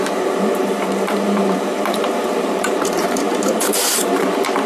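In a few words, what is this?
hand tools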